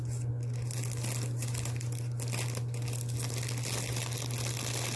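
Thin clear plastic bag crinkling and rustling as marshmallows are pushed into it by hand, a dense irregular crackle that gets busier about a second in. A steady low hum runs underneath.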